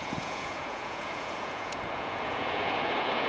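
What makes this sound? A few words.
jet engine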